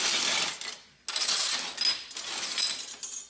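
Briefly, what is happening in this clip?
Scrap aluminium offcuts clattering and scraping against each other and the metal welding table as they are gathered up by hand, with sharp clinks and a couple of brief metallic pings.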